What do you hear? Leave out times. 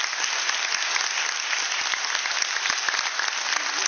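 Audience applauding.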